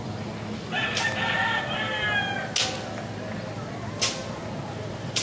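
A rooster crows once, for about a second and a half. Then three sharp knocks follow about a second apart, the first the loudest.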